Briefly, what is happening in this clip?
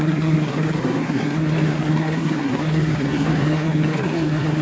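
Rattan pole sizing machine running with a steady, low hum as rattan poles pass through its feed rollers and are shaved to size.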